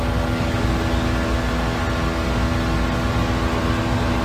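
A steady droning hum with hiss, unchanging throughout, with no distinct events.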